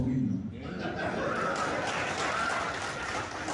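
Audience laughing, with some scattered clapping, swelling about half a second in after a man's brief words and easing off near the end.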